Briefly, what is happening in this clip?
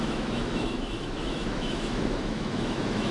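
City motorbike traffic heard while riding on the back of a motorbike: steady road and engine noise.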